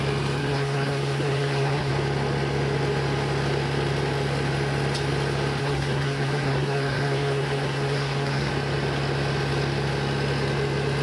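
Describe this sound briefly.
An engine running steadily at idle: a constant low drone that holds the same speed throughout, with no revving or cutting.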